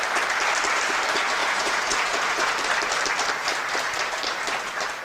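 Audience applause, many hands clapping steadily, then fading out near the end.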